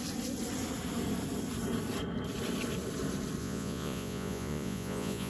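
Garden hose spray nozzle hissing steadily as it rinses soil off freshly dug sweet potatoes on the grass, while gloved hands rub the tubers clean.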